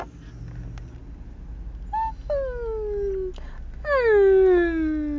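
Small dog crying: two long whining calls that slide down in pitch, about two and a half seconds in and again, louder and longer, about four seconds in.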